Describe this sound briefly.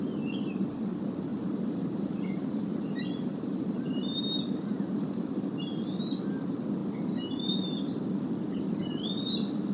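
Bald eagle calling.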